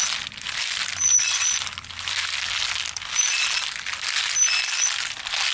Espace culturel Assens, Nussernte auf französisch
Espace culturel Assens, Nüsse Nusserste, der Musiksound ist zeitgenössisch, die Erfindung ist typisch französisch
Assens, Switzerland, 28 October 2011, 14:29